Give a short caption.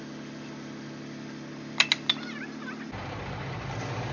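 Engines idling steadily. First the crane truck's engine runs while its boom holds a steel deck plate.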